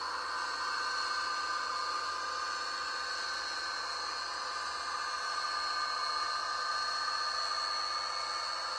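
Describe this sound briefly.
Model train of Rapido Amtrak F40PH locomotives and passenger cars running on the track: a steady mechanical whirring hum with a few constant high whining tones.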